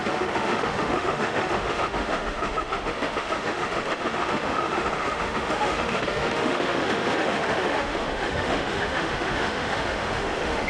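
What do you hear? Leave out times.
Freight train wagons rolling past at speed.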